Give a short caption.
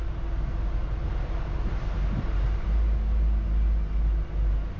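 Scania N250UD double-decker bus on the move, heard from inside the upper deck: its five-cylinder diesel engine and the road noise make a steady low rumble.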